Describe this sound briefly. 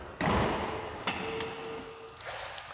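A power liftgate closing on a 2018 Jaguar F-Pace.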